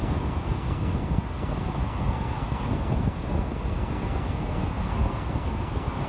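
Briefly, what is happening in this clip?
Wind buffeting the microphone at the open window of a moving RHN diesel railcar, over the low, steady rumble of the train running on the rails.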